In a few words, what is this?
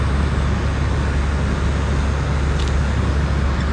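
background noise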